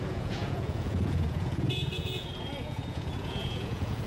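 Busy road traffic with engines running, voices of passers-by, and a vehicle horn honking about halfway through, followed by a shorter second toot.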